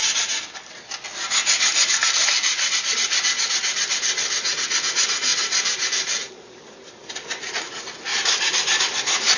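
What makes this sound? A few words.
hand sanding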